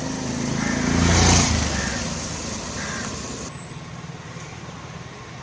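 A motor scooter driving past, growing loud to a peak about a second in and then fading away; after a cut, a steady, quieter outdoor hum.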